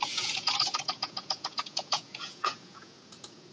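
Computer keyboard typing: a quick run of keystrokes with one louder key press about two-thirds of the way through, then the typing stops.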